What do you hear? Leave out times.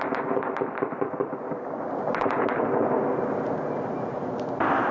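Automatic gunfire echoing over a town.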